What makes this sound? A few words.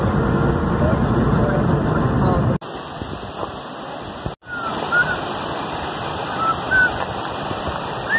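car interior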